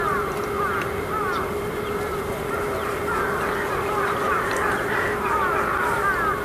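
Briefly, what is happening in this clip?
A dense chorus of many waterbirds calling at once, short rising and falling calls overlapping without a break, over a steady hum.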